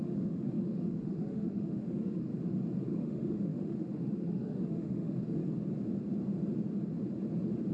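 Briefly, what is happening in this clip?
Steady cabin noise of a jet airliner climbing after takeoff, heard from inside the cabin: a constant low drone of engines and airflow that does not change.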